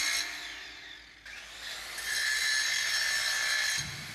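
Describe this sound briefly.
Handheld angle grinder with a grinding disc working a steel plate, sparks flying: a steady, high grinding noise.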